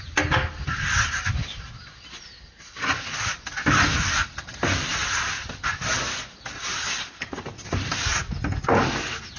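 Wet cement plaster being scraped and rubbed on a wall in a series of rough, irregular strokes, with a wooden straightedge handled against the surface. A sharp knock comes shortly after the start and a louder one near the end.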